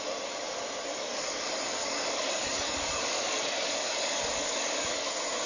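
Robot vacuum cleaner running steadily, its suction fan and brushes making an even whir as it cleans a wooden floor.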